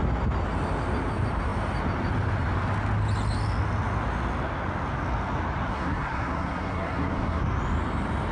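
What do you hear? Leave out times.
Turnigy 1/18 stadium truck's small electric motor whining in short rising and falling sweeps as it speeds up and slows down, over a steady outdoor rumble.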